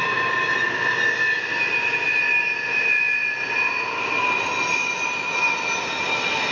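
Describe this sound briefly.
Double-stack container freight train rolling past with steady heavy rolling noise. Its steel wheels squeal in several sustained high-pitched tones that swell and fade, one after another, as the cars go by.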